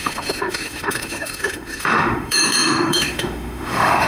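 Metal fork stirring a flour and cornmeal breading in a ceramic baking dish: light ticking at first, then a quick run of sharp clinks of the fork against the dish about halfway through.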